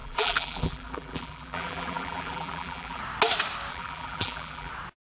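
Two shots from a Ravin R26 crossbow, each a sharp snap of the released string and limbs, about three seconds apart.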